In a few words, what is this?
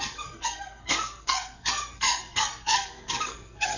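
squeaky shoes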